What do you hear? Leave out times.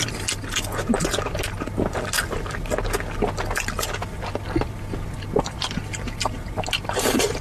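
Close-miked eating sounds.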